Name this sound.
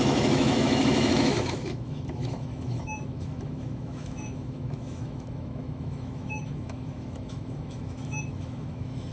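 sewing machine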